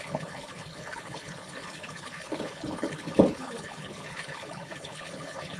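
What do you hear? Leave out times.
Water splashing and sloshing in plastic tubs as clothes are washed by hand, with a few sharp knocks standing out.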